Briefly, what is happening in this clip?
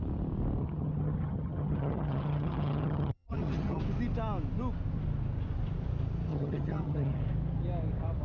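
Motorcycle engine running steadily as it rides through slow town traffic.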